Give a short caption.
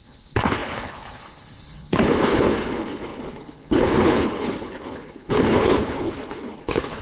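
Evolution Fireworks 'Red Ghosts', a 16-shot 25 mm firework cake, firing.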